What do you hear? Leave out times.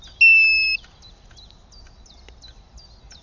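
Lucky FF918-C fish finder beeping.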